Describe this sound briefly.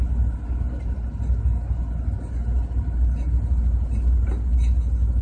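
A steady low rumble throughout.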